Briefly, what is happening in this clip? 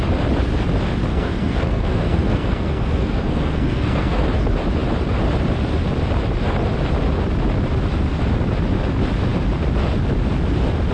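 Heavy wind noise buffeting the microphone of a motorcycle rider's helmet camera at road speed, a steady loud rumble that covers the bike's engine.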